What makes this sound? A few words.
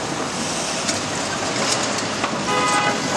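traffic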